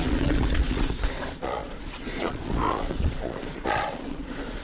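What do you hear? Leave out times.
Commencal Meta HT hardtail mountain bike ridden fast down rocky dirt singletrack: tyres rolling and crunching over dirt and rock, with constant clattering knocks from the chain and frame over the rough ground.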